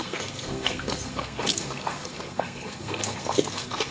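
Close-miked chewing of a mouthful of rice with kimchi stew: soft, wet mouth clicks and smacks at an uneven pace.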